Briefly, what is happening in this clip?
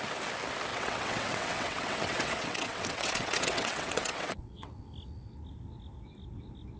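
Steady rain with dense, crackly close drops.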